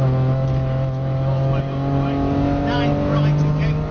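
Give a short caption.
Rally car engine heard from inside the cabin, its revs climbing and dropping repeatedly through gear changes on a twisty stage.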